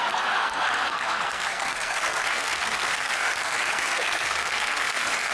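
Studio audience applauding and laughing, a steady dense clapping that holds level throughout.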